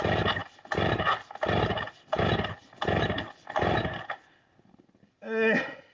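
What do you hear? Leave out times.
Vintage Stihl 045 AV two-stroke chainsaw being pull-started over and over.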